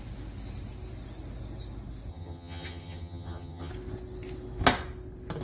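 Last of the steam hissing faintly out of an aluminium pressure cooker and dying away, with a few small clicks of the lid being worked. About five seconds in, one sharp metallic clank as the lid is turned open.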